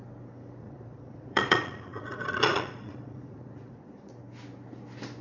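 A few sharp clattering knocks, about one to two and a half seconds in, as a plastic ladle and a plate are set down on a kitchen countertop, over a faint steady low hum.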